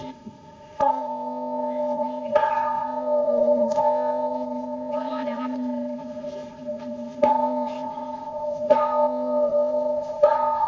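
A metal pagoda bell hung from a pole is struck six times, in two sets of three strikes about one and a half seconds apart. Each strike rings on with a steady low hum and higher overtones that carry over into the next strike.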